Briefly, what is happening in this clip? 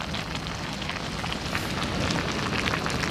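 Pasta sizzling and crackling in hot oil in a frying pan.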